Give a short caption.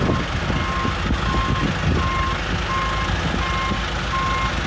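John Deere 310G backhoe loader on the move: its diesel engine running under the steady, evenly repeating beep of the backup alarm, with irregular knocks and rattles from the machine.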